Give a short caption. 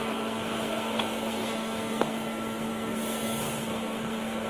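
CNC hot-wire foam cutting machine switched on and humming steadily with an electrical hum.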